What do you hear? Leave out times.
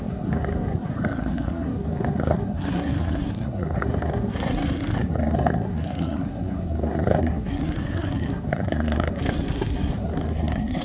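Domestic cat purring steadily while being rubbed under the chin.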